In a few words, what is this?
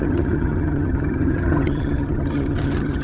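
boat motor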